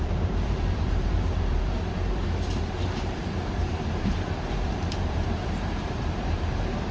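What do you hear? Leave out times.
Interior of a Scania GN 16 city bus.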